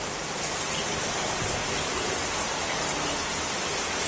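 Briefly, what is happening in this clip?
Outdoor background of steady hiss with a faint low hum.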